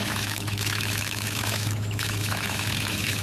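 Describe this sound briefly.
Water from a garden hose pouring in a steady stream and splattering onto grass.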